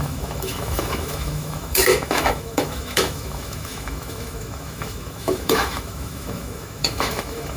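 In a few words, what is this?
ladle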